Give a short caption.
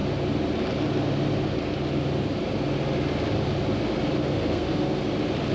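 Four Wright R-3350 radial engines and propellers of a Lockheed L-1049H Super Constellation running steadily in flight, heard inside the cabin as a loud, even drone with a slow throb in its low notes.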